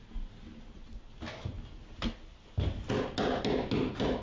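A quick run of sharp knocks and thumps on timber inside a wooden railway carriage, about four a second, starting about three seconds in, after a couple of fainter single knocks.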